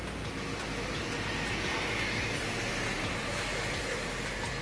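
Suzuki Ertiga's petrol engine running steadily at low revs through an aftermarket exhaust, a low even rumble.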